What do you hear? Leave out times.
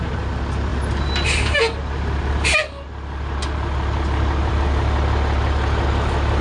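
1988 Ford L8000 dump truck's 7.8-litre six-cylinder diesel running as the truck drives off.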